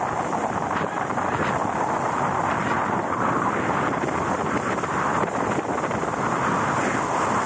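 Strong wind buffeting the microphone in a steady rush, with surf washing over rocks beneath it.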